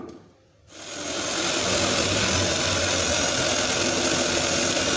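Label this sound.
angle grinder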